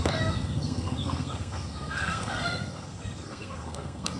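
Chickens clucking and calling in short, repeated falling calls over a low steady background hum, with a short click near the end.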